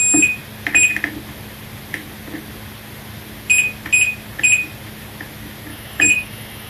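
A multimeter's continuity beeper gives about six short, high-pitched beeps at irregular intervals as the probe is touched to capacitor pads on a monitor's T-Con board. Each beep marks continuity to ground while the capacitors are checked for a short circuit.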